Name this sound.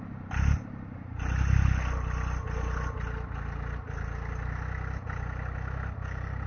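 tractor engine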